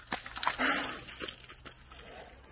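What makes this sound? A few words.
livestock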